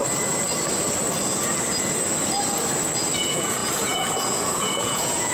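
Steady high-pitched drone of an insect chorus, with two faint clicks, one just after the start and one near the end.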